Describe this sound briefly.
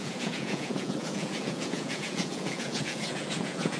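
Steady running noise of a narrow gauge passenger train heard from aboard: the cars rumble and rattle and the wheels click over the rails.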